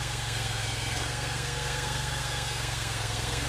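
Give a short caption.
Gasoline engine of a Hud-Son Oscar 336 portable bandsaw mill running steadily.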